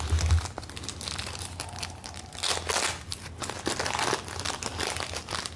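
A sealed 1991 Impel DC Cosmic Cards trading card pack being opened by hand: its wrapper crinkles and tears in irregular crackles, loudest about two and a half seconds in.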